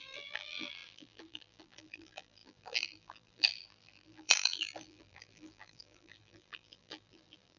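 A cat meows once, for about a second, near the start. Then a metal spoon scrapes and clinks against a ceramic plate as rice is scooped, with the sharpest clink about four seconds in.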